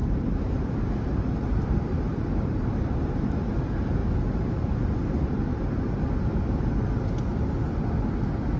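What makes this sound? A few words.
car interior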